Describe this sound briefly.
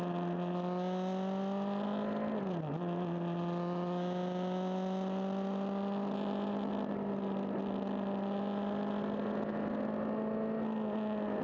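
Suzuki GSX-R600 inline-four engine running under way at steady mid revs, its pitch slowly easing down and climbing back as the throttle changes through the bends.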